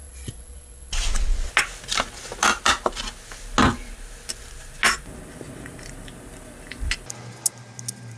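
A few sharp clicks and knocks of a paper cup being handled, then the faint scratch of a thin wooden stick stirring liquid in the paper cup.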